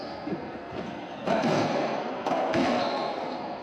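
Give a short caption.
Racquetball play in an echoing court: repeated sharp smacks of the ball off racquets and walls, with short high squeaks of shoes on the wooden floor.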